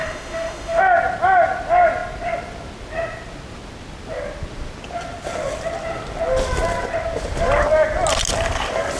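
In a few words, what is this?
dog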